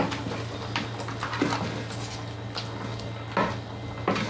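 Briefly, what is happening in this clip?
Wooden spatula stirring chicken and vegetables in sauce in a large aluminium pot, knocking and scraping against the pot at irregular intervals.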